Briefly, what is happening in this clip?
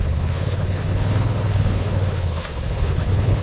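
Engine of an off-road utility vehicle running steadily at low speed while it tows a steel-framed duck blind on skids through dry grass.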